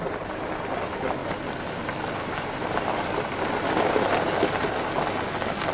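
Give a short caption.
Four-wheel drive rolling along a gravel road, heard from inside the cab: the tyres crunch and crackle over the gravel above the low running of the engine.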